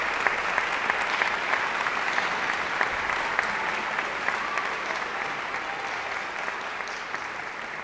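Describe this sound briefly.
The last of a women's choir's final chord dies away in the hall's reverberation.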